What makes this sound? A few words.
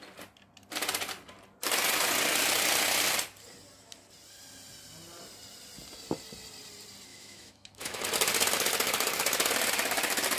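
toy motor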